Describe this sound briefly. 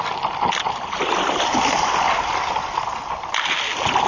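Plastic kayak hull pushing through thin, broken lake ice: a continuous crackling and clinking of ice shards breaking and scraping along the hull, with water sloshing.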